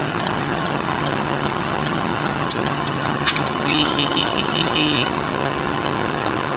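Steady road and engine noise heard from inside a moving car's cabin. About halfway through, a brief, higher-pitched, voice-like sound rises above the road noise for a second or so.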